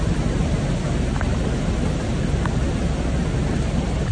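Heavy rain falling in a steady, even hiss, with a low rumble underneath.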